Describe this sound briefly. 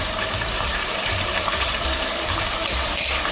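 Lamb and onions frying in olive oil in a stainless steel pot, a steady sizzle.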